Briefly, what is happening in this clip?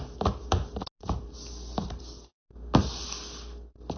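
Foley footstep recordings played one after another.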